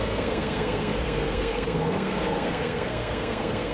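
Ford E450's 6.8-litre V10 running rough and misfiring, with cylinders 8 and 9 dead and low compression in number 9. About halfway through the pitch rises and falls briefly in a short rev.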